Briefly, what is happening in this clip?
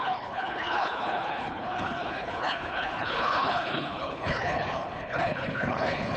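Dodgeball players shouting and calling to one another in a large gym, with dodgeballs thudding and bouncing on the hard court floor.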